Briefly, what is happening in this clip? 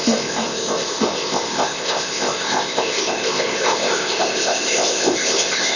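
BR Standard Class 9F steam locomotive letting off a loud, steady hiss of steam as it moves along the platform.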